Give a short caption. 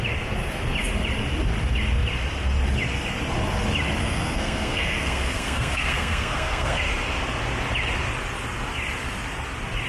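City street ambience: steady traffic rumble.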